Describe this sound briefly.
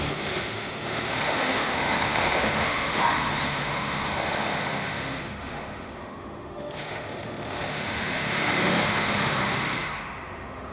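Denis Cimaf 180Di disc mulcher on a John Deere 333G compact track loader grinding a tree trunk into chips: the loader's diesel engine working hard under load with the rapid chatter of the cutter teeth tearing into wood.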